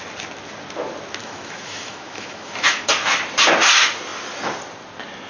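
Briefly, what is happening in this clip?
Handling noises on a wooden mould frame: scattered light knocks and clicks.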